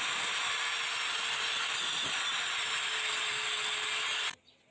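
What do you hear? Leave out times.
Angle grinder with an abrasive disc grinding and sanding rust off a flat steel blade.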